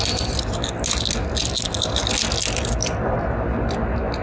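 Fingers working at a plastic toy-packaging fastener, a quick run of crinkles and clicks that thins out after about three seconds, over the steady low rumble of a moving car's cabin.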